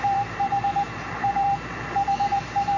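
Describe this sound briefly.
Morse code (CW) from W1AW's code practice transmission on 3581.5 kHz, heard through a shortwave receiver: a single steady-pitched beep keyed on and off in quick dots and dashes, over a background of radio hiss.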